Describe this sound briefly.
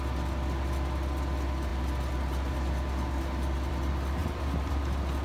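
Ride-on miniature park train running along its track, its small locomotive engine humming steadily under the rolling of the wheels.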